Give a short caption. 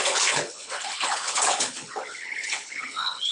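Broom scrubbing a wet concrete floor in repeated rough swishing strokes with water.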